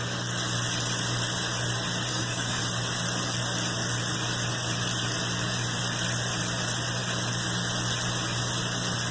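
Steady hiss with a low electrical hum underneath, unchanging throughout, with no distinct sounds from the hands.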